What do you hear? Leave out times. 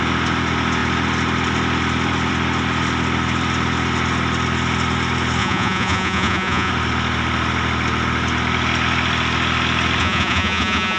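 Al-Ghazi tractor's diesel engine running steadily under load, powering a mustard thresher, with the thresher running alongside it.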